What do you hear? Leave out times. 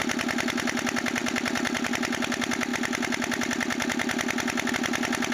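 Petter PH1 single-cylinder air-cooled diesel stationary engine running steadily with an even, rapid firing beat.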